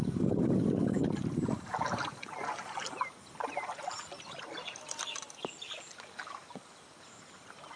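Feet wading through the shallow water of a flooded rice paddy, splashing loudest in the first two seconds and then moving in fainter, scattered sloshes, with one sharp click near the middle.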